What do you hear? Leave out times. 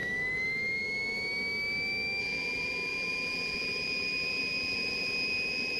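King Tech K-80 model turbojet engine running with a high turbine whine over a steady rushing exhaust.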